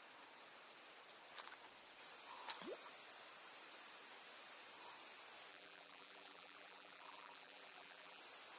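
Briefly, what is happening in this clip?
A steady, high-pitched chorus of insects.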